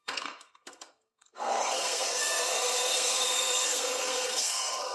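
Makita LS1013 10-inch sliding compound miter saw making a test cut through a wooden strip after a bevel adjustment: a few light knocks as the wood is set against the fence, then the saw starts abruptly and cuts steadily for about three seconds, and the blade begins to wind down near the end.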